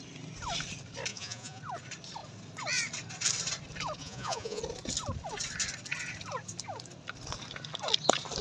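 Captive grey francolins and budgerigars calling together: many short, quick falling chirps scattered through, with a few warbling calls mixed in.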